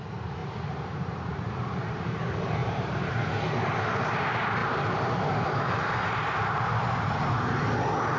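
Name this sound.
airplane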